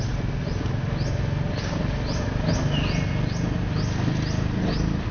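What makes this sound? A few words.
animal call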